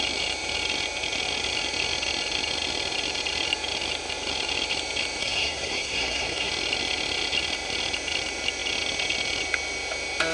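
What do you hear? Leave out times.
Hitachi DK225A-14 2.5-inch two-platter hard drive spinning with a steady high whine while its heads are driven back and forth by the hdmotion test.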